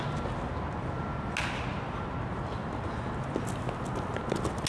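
Quick running footsteps slapping on a concrete sidewalk, closing in, then one loud, sharp hand slap near the end: a full-speed high-five. A single sharp click sounds about one and a half seconds in.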